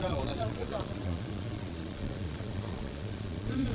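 Steady low rumble of street background noise, with short bits of speech in the first second and again just before the end.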